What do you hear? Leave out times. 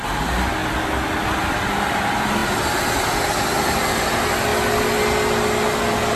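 Mobile crane's engine running steadily while lifting a steel truss.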